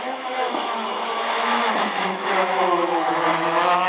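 Rally car engine approaching unseen, getting louder, its pitch climbing about two seconds in as it accelerates and then holding high.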